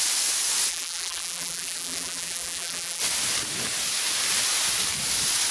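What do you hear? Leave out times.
Dry reed stalks rustling and swishing steadily as a horse pushes through a dense reed bed, a constant hiss of brushing stems.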